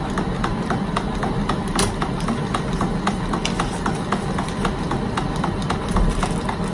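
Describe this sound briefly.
Apheresis cell-separator machine running during a stem cell collection: its pumps and centrifuge make a rapid, even ticking over a steady hum.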